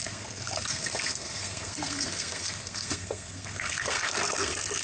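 Water trickling from a pipe into a large plastic tub. About four seconds in it grows louder with splashing as a plastic dipper is dunked into the tub to scoop water.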